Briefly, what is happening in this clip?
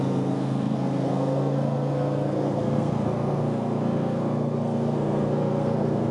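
Jet boat's engine running steadily under way.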